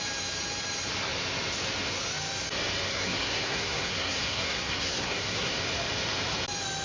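Woodshop machinery running steadily with a high whine. About two and a half seconds in, a loud hiss rises over it, and it stops suddenly about four seconds later.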